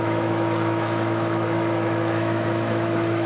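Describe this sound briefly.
Outboard motor of a small fishing raft running steadily at cruising speed, a constant hum with no change in pitch.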